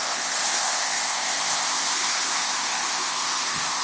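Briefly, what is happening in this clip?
Safety valves of steam locomotive No. 1638, a GWR 1600 class pannier tank, blowing off: a steady, unbroken roar of escaping steam. The boiler has reached full working pressure.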